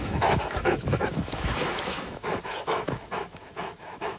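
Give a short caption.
A Saint Bernard panting hard in quick, rhythmic breaths.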